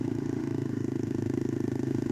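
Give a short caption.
ATV engine running steadily while the quad is ridden, a constant engine drone with no revving.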